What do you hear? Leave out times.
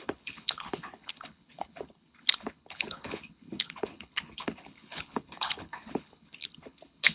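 Irregular close-up crunching and clicking.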